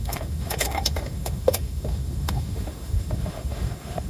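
Scattered sharp metal clicks and taps as a 19 mm combination wrench is fitted onto a car's tie rod and jam nut, over a low steady rumble.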